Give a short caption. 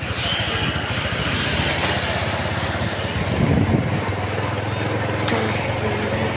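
A road vehicle's engine running steadily while driving, heard from on board, with road and wind noise.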